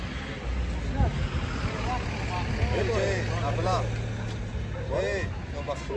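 Men talking in conversation, their voices coming and going, over a low rumble with a steady low hum in the middle of the stretch.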